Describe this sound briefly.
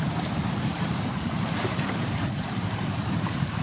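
Wind blowing steadily across the microphone, over the wash of choppy sea water.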